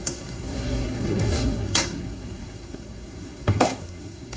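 A pot of water at a rolling boil on a gas burner, bubbling with a steady low rumble. A few sharp clinks of metal come through, the loudest near the end.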